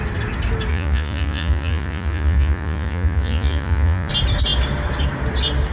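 Small birds chirping in short, scattered high calls, busiest about two-thirds of the way through, over a steady low rumble.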